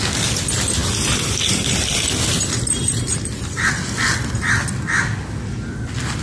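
Dog barking: a quick run of four short barks, evenly spaced, starting about three and a half seconds in.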